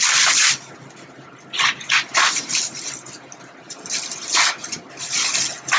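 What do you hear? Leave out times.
Thin plastic shopping bag rustling and crinkling in several short bursts as items are packed into it.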